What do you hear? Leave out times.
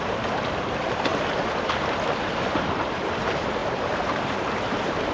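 Mountain creek rushing over stones and small rapids, a steady wash of water.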